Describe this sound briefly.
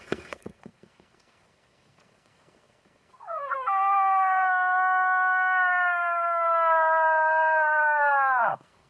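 A cow moose call made by a person.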